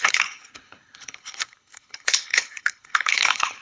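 Thin clear plastic cups being handled and pulled apart: irregular crinkling clicks in four or five short bursts.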